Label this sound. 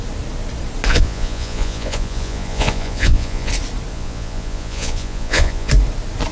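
trading cards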